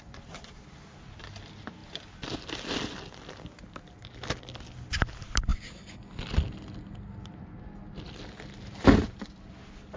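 Clear plastic zip bag of lead sinkers crinkling and rustling as it is handled, with several sharp clicks and knocks of small items. A single louder thump comes about eight and a half seconds in.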